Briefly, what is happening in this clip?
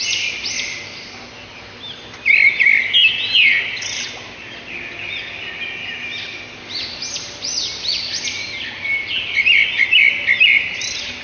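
Birdsong.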